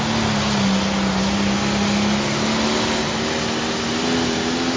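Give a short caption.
Turbocharged diesel engine of a John Deere pro stock pulling tractor running flat out under load as it drags the sled, a loud steady engine note that dips slightly now and then.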